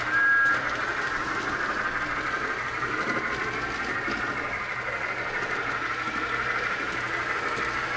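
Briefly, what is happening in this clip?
HO-scale model locomotives running on track: a steady whir of small electric motors and wheels.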